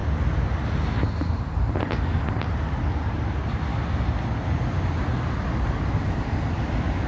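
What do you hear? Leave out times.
Steady low rumble of road traffic, with no clear single vehicle passing.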